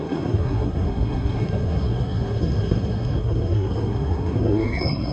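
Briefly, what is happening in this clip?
PATH PA5 subway train running on the rails.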